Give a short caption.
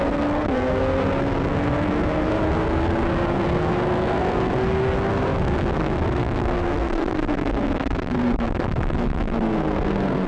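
Racing motorcycle engine at full speed, heard from an onboard camera over heavy wind noise.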